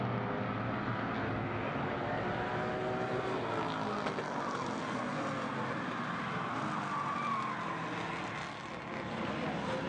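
Several street stock race cars running hard around a short oval track, their engines' pitch rising and falling as they accelerate through the turns and pass.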